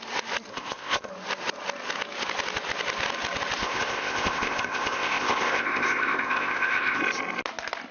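Many glass marbles rolling and clattering down zigzag grooves carved in pine boards. Scattered clicks build into a dense, continuous rattle with a ringing hum near its peak, then thin back out into separate clicks near the end.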